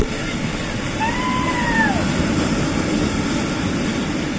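Sea surf washing over shoreline rocks, with a sharp knock just after the start. About a second in, a single drawn-out call rises and then falls in pitch.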